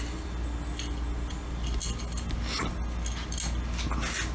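Small plastic hose fittings being handled in the hands: a few light, scattered clicks and taps about a second apart, over a steady low hum.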